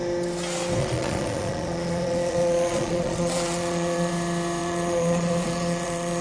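Hydraulic metal-chip briquetting press running, its pump motor giving a steady hum with even overtones over a wash of machine noise.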